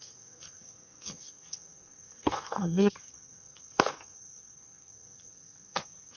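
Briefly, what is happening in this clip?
Crickets or similar insects droning steadily at a high pitch, with irregular sharp snaps and rustles of grass and weeds being pulled up by hand and tossed into a plastic tub.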